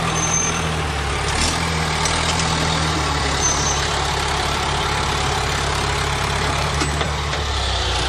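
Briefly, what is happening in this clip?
John Deere 450G crawler dozer's diesel engine running close by, its pitch stepping up and down as the load and throttle change.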